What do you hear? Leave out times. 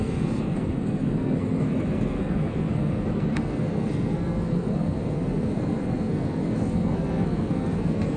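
Steady noise of an airliner's turbofan engines and rushing air, heard from inside the cabin.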